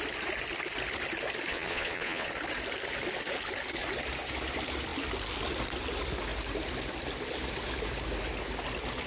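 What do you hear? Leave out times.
Shallow creek water running over rocks and small cascades, a steady rushing sound.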